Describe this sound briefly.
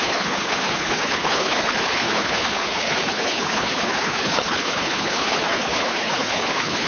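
Small waterfall pouring into a rocky pool.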